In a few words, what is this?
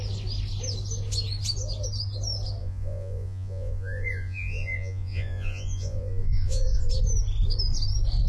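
birds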